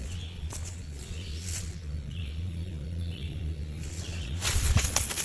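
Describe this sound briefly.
Rustling and crackling in grass and dry leaf litter.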